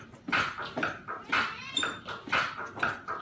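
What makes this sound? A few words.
dog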